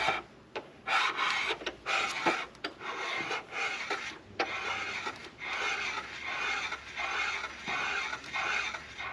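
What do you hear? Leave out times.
Hand-turned counterbore cutter scraping metal as it cuts a cylinder liner counterbore into a CAT 3406E diesel block, taking a light two-thousandths pass.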